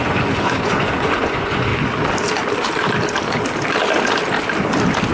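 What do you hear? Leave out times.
Mountain bike rolling over a rough forest dirt track.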